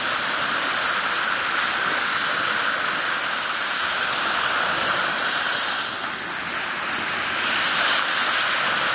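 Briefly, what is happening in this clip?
Small sea waves breaking and washing up a sandy beach.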